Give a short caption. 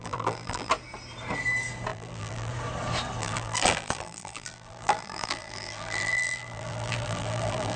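Impact-fatigue drop test machine cycling: a steady low hum from its drive under frequent metallic clanks, clinks and rattles.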